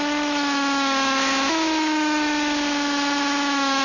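Ryobi cordless drill driving a 5/16-inch bit into a steel impact-driver anvil: a loud, steady motor whine that sags slowly in pitch under load and jumps back up once just under two seconds in. The bit is making little headway in the steel.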